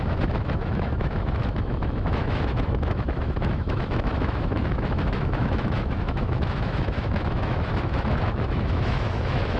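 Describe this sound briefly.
Loud, steady wind noise rushing over the microphone of a scooter ridden at about 60 km/h, a dense low rumble with no clear engine note standing out.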